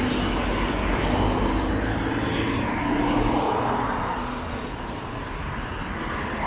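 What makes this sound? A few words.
traffic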